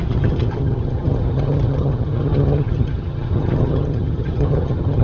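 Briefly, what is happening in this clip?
Wind buffeting the microphone of a moving bike: a steady low rumble.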